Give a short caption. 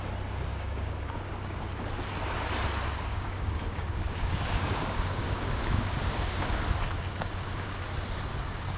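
Sea waves washing onto a beach, swelling and fading several times, with wind buffeting the microphone as a steady low rumble.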